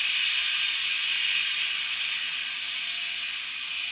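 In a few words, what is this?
steam locomotive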